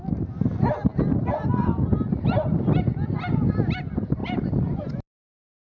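A dog barking repeatedly, about two barks a second, over a steady low rumble; the sound cuts off abruptly near the end.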